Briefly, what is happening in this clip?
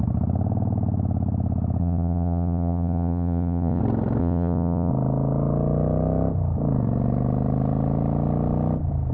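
Motorcycle engine running under way, its pitch rising and falling with the throttle, broken several times by short dips as the rider changes gear.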